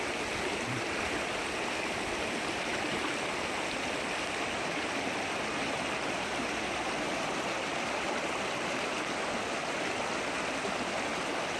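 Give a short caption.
Shallow rocky river flowing over stones: a steady, unbroken rush of water.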